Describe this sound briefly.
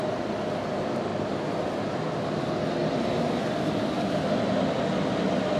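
PDQ LaserWash 4000 touchless automatic car wash heard from inside the car.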